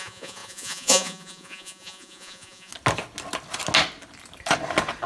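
Hard shell-and-metal knocks and scrapes as live blue crabs are handled with kitchen scissors in a stainless steel sink. One sharp ringing knock comes about half a second in, then two more knocks about three and three and a half seconds in, and a cluster of light clicks near the end.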